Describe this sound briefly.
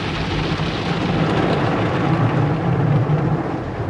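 Automatic tunnel car wash heard from inside the car: water spray and suds pelting the windshield and body, with a low rumble underneath.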